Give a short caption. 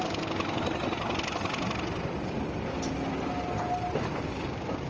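British Rail Class 37 diesel locomotive's English Electric V12 engine working hard under power, mixed with rail noise and wind through the open window.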